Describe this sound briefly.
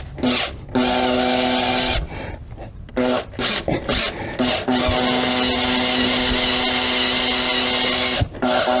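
Cordless drill spinning a left-hand drill bit into a broken steel camshaft cap bolt set in an aluminum cylinder head, to bite the bolt and back it out. The trigger is pulsed in many quick short bursts.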